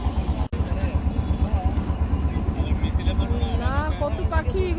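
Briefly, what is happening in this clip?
Engine of a wooden river boat running steadily, a fast, even low chugging throughout, with people talking over it.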